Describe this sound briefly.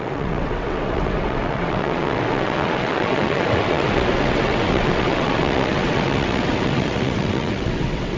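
Ocean surf.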